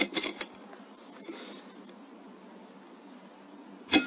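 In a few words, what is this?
air rifle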